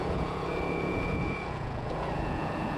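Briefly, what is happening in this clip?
Motorbike running along a city street, with engine noise and wind over the handlebar-mounted microphone making a steady rumble.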